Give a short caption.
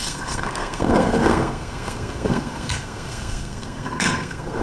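Pie dough being handled and cut into thin strips along a steel ruler: scattered light clicks and taps of the ruler and tools on the work surface, with soft scraping of the cutter through the dough.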